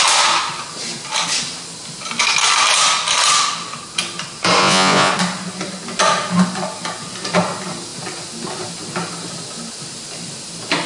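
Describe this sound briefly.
Parallel bar clamps being adjusted and tightened around a glued cabinet.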